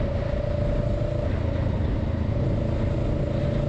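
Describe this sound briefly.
Honda Rebel 500's parallel-twin engine running steadily at a road cruise of roughly 35 to 40 mph, with a steady engine tone over a low rumble and wind rushing past the microphone.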